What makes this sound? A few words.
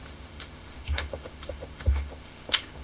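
chewing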